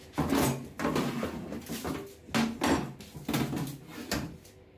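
A run of about six sharp knocks and clunks of kitchen things being handled and set down, the loudest about half a second in and just before the three-second mark.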